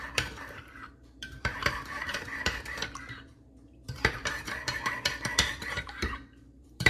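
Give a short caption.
A metal spoon stirring a thin sauce in a ceramic mug, clinking and scraping rapidly against the mug's sides in about five bouts with short pauses between.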